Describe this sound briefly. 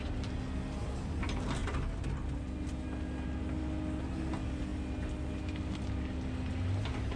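13-tonne excavator's diesel engine and hydraulics running steadily under load while digging and slewing, with a few short scrapes and crashes as the bucket breaks into the soil heap and tips spoil into a tipper lorry.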